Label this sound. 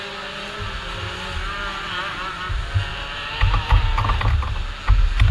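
microphone rumble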